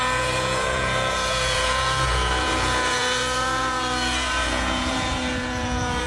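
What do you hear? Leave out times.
SAB Goblin Raw 700 Nitro radio-controlled helicopter in flight, its nitro engine and rotor running continuously with the pitch rising and falling as it manoeuvres.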